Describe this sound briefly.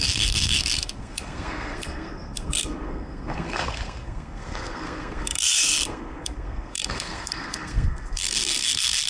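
Click-and-pawl fly reel ratcheting as a hooked rainbow trout pulls line off it, in several runs.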